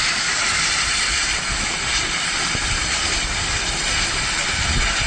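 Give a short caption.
Steam hissing steadily from a standing Bulleid West Country class steam locomotive.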